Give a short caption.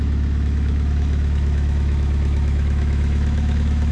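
Datsun 520 pickup's four-cylinder engine idling steadily, an even low running note with no change in speed.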